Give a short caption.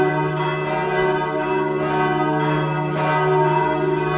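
Several church bells ringing together in a continuous peal, the strokes overlapping with long ringing tones.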